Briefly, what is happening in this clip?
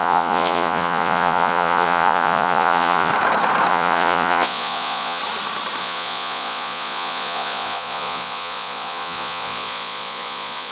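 Live-steam ridable-scale locomotive running with steam hissing.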